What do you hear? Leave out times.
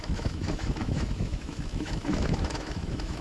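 Mountain bike rolling over rough trail: a steady rush of wind on the microphone, with a constant stream of knocks and rattles from the tyres and bike.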